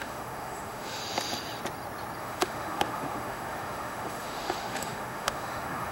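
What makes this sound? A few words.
outdoor ambience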